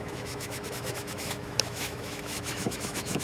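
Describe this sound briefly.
Dry paper towel scrubbing carbon fouling off an AR-15 bolt carrier in quick back-and-forth strokes, a steady scratchy rubbing.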